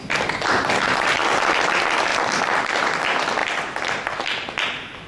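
Audience applauding: the clapping starts sharply, holds for a few seconds, then thins out to a few last claps about five seconds in.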